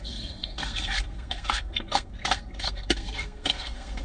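Eating sounds: a plastic spoon scraping and clicking irregularly against a plastic food container, with chewing.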